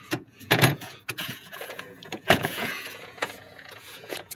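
Hand-tool work on a plastic engine-bay cover: pliers and hard plastic clicking and knocking as the cover is worked loose, a handful of separate sharp clacks, the loudest about a second in and again about two and a half seconds in.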